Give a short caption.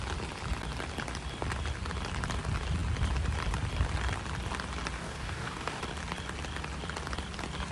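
Steady rushing noise of rain and a flooded creek's fast brown water, with an uneven low rumble underneath.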